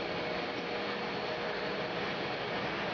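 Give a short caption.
Steady machine noise of a drip irrigation pipe blowing machine running, a blower-like rush with a faint steady hum.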